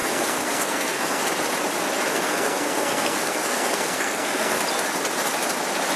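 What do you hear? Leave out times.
Freight train cars rolling past on the rails in a steady, unbroken run.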